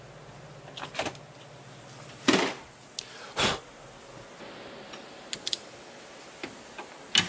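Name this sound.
metal parts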